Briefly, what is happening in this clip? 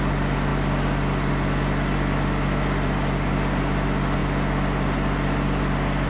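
Portable generator running at a steady pitch: an unchanging engine hum with a few level low tones under a constant hiss.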